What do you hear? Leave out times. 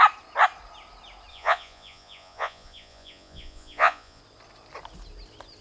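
Coyote barks and yips in short groups of one to four sharp calls, some falling in pitch.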